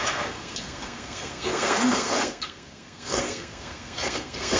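Kalguksu noodles being slurped up from a bowl of clam broth in several loud, noisy slurps. The longest comes about two seconds in.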